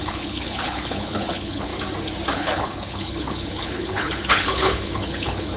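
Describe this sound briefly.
Steady sizzle of bánh xèo frying in several woks of deep oil, with a few short knocks of metal utensils.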